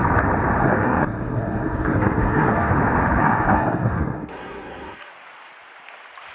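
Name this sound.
wading splash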